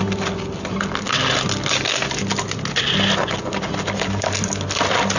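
A small cardboard blind box being worked open by hand: scattered crinkles, small tears and snaps of thin card, busiest about one and a half seconds in and again near the end.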